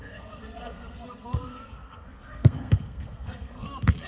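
A football being kicked on artificial turf: a thud about one and a half seconds in, then two louder thuds close together about three-quarters of the way through, with players' voices in the background.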